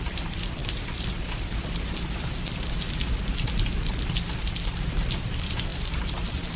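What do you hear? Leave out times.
Rain falling steadily, a dense patter of drops, over a steady low hum.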